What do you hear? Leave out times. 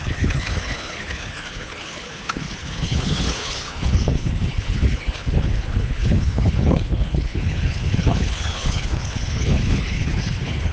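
Electric RC touring cars running laps, their motors giving faint whines that rise and fall with throttle, over a loud, uneven low rumble.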